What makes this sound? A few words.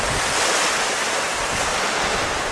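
ocean waves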